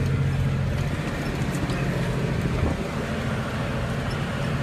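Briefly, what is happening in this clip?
Steady low engine hum of a vehicle, heard from inside its cab.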